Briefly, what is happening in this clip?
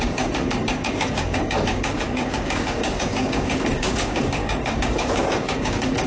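Diesel railcar running at low speed, heard from inside the driver's cab: a steady, evenly ticking engine and wheel noise.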